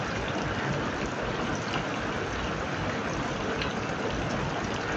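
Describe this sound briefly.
Steady heavy rain pattering on a waterlogged yard, mixed with rainwater spilling from a drain pipe into the puddle.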